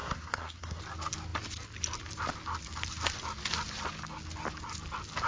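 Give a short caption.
Vizsla panting rapidly and steadily on a walk, with many small clicks and ticks mixed in.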